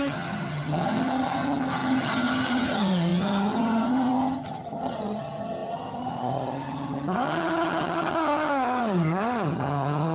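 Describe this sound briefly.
Historic rally car engines revving hard and accelerating away from a stage start, their pitch climbing and dropping several times, in a run of short clips that change abruptly.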